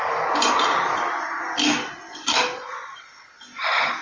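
Rustling, then a few sharp clicks, the loudest about one and a half seconds in and again just after, and a soft puff of noise near the end.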